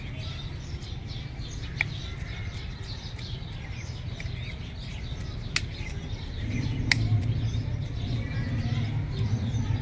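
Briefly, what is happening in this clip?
Small pronged hand cultivator chopping and scraping into dry, clumpy garden soil, heard as scattered sharp clicks and scrapes over a steady low outdoor rumble.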